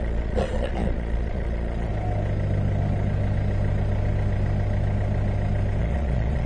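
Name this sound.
air compressor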